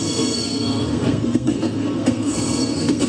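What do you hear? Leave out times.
Passenger train rumbling steadily alongside a station platform, with scattered clanks and several thin, high squeals from the wheels or brakes.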